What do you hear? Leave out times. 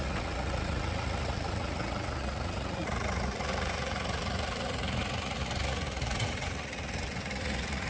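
Diesel engines of a JCB 3DX backhoe loader and a Swaraj 843 XM tractor running steadily, with a steady whine over the engine note.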